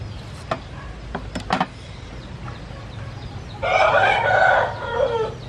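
A rooster crows once, about three and a half seconds in: a call of under two seconds that falls away at the end. Before it come a few short clicks.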